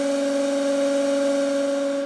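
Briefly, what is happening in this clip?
150-ton hydraulic press running, its pump giving a steady whine with a hiss as the ram slowly drives down.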